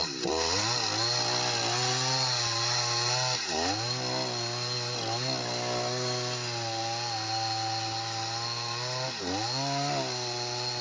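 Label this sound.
chainsaw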